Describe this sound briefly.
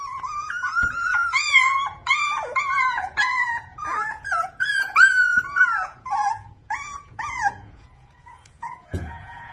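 Puppies whining and yipping in a run of short, high calls that slide up and down in pitch.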